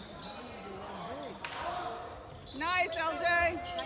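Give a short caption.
Basketball being dribbled and bounced on a hardwood gym floor in a large hall, with repeated sharp bounces, over spectators' voices and calls from the stands.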